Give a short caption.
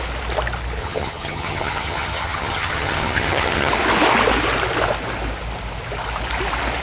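Small waves washing onto a sandy beach, swelling and ebbing in slow surges, over a low steady rumble.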